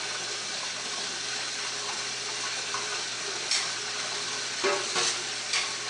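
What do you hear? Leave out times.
Kitchen faucet running steadily into a stainless steel sink, a constant hiss.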